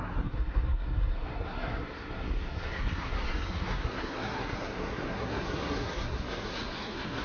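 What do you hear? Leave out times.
Jet airliner engine noise over a heavy low rumble of strong wind buffeting the microphone, the sound changing abruptly a couple of times.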